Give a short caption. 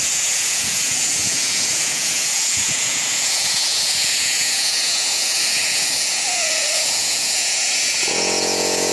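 Paint spray gun hissing steadily as it sprays lacquer onto wooden stair treads.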